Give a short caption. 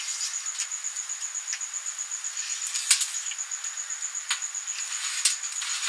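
A steady high-pitched trill, rapidly and evenly pulsing, insect-like.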